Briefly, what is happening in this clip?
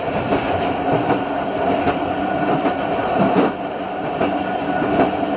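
Wheels of a passenger train's last coach running along the track.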